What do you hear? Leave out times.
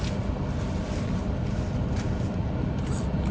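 Steady low hum inside a parked car's cabin, with light scraping and clicking as French fries are handled in their cardboard carton and eaten.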